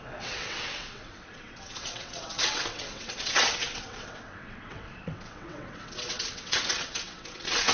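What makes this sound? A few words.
trading cards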